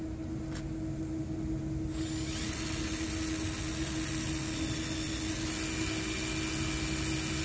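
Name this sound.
cordless drill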